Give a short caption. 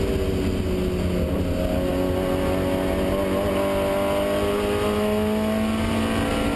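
Racing car engine heard from inside the cabin at speed.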